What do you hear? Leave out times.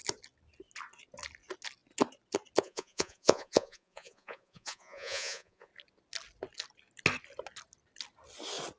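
Close-up mouth sounds of eating instant noodles: slurping and wet chewing.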